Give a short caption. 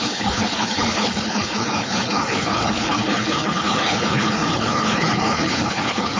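Electric chip-slicing machine running steadily, its 180-watt motor spinning the cutting blade with a steady hum as a potato is pressed into the feed chute and sliced.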